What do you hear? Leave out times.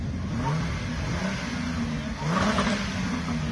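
A parked sports car's engine revved in a series of quick blips, the pitch rising and falling several times.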